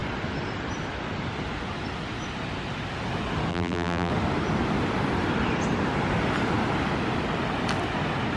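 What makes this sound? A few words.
ocean waves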